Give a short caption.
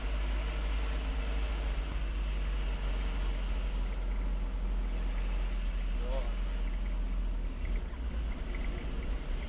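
Motorcycle engine running steadily while riding along a road, with heavy wind rumble on the microphone.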